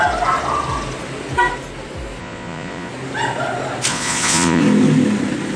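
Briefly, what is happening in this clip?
Ford Fiesta Mk7 with a straight-piped exhaust being started.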